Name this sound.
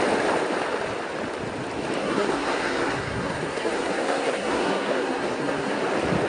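ocean waves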